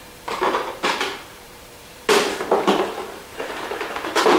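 Cardboard box and packaging being handled as a twin flash head is lifted out of it: several short bursts of rustling and knocking, with a sharper knock about two seconds in.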